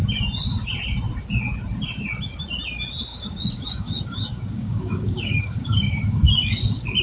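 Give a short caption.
Several songbirds singing and chirping together in a dense run of short warbled phrases and chirps.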